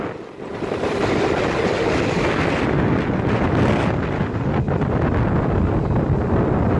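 Wind rushing over the microphone from a moving passenger train, with the train's running noise underneath. The roar eases briefly about half a second in, then returns.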